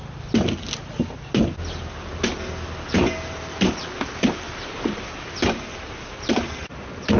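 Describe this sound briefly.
Cleaver chopping the husk off a young green coconut on a wooden table.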